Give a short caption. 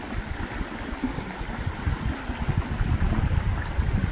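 Steady rush of flowing stream water, with low rumbling buffets of wind on the microphone.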